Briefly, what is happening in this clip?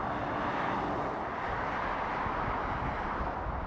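Steady road traffic noise from lorries and cars passing on a wet dual carriageway. Tyre hiss mixes with the rumble of diesel engines, swelling and easing as vehicles come and go.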